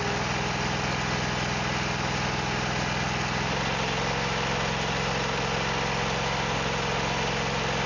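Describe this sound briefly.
Small air-cooled engine powering a hydraulic stone splitter, running steadily at constant speed.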